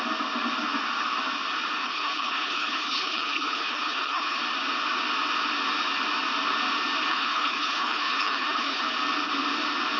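Steady, even hiss with a faint underlying hum and no distinct events: the background noise of an old analogue videotape recording.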